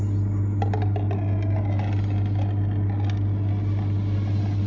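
Espresso machine pump running with a steady low buzz as a shot begins to pour from the portafilter. A few light clicks about a second in.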